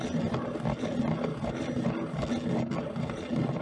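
Dahle 133 hand-crank pencil sharpener's cutter shaving a Caran d'Ache Supracolor II Soft coloured pencil as the crank is turned steadily. It keeps cutting without reaching its automatic stop.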